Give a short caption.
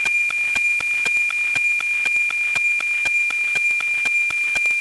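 NOAA-19 weather satellite's APT image signal received on an RTL-SDR radio: a steady high-pitched tone over hiss with a continuous rhythmic tick-tock, each tick marking one scan line of the picture. The signal is clear and strong.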